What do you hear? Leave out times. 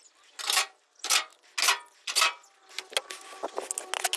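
Screwdriver fastening the clothes dryer's sheet-metal rear cover.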